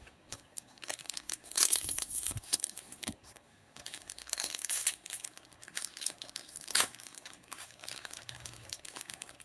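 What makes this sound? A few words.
booster pack wrapper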